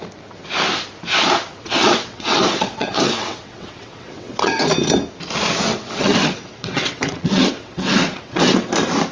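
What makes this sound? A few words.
scraping tool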